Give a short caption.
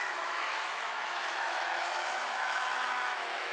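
Engines of a pack of small four-cylinder compact stock cars running at racing speed around an asphalt oval. Several engine notes overlap and shift in pitch as the cars accelerate through the turns and pass.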